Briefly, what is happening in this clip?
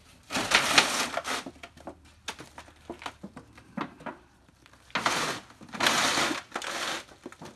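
A sheet of tin scraping and grinding over an icy gravel driveway in about six rough bursts.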